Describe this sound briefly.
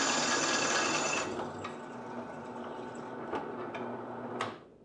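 Benchtop drill press drilling through an annealed leaf spring steel knife tang, a loud steady whir of the bit cutting.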